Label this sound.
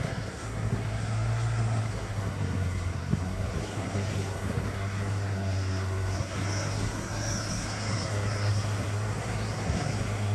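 wind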